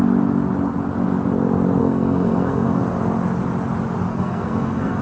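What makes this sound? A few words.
engine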